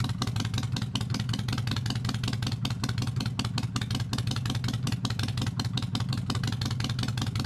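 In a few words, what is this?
motorcycle engine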